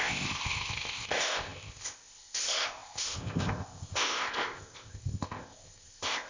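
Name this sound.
angle grinder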